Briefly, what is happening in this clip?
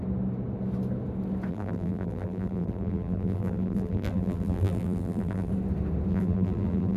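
Nissan Diesel ADG-RA273MAN city bus heard from inside the cabin.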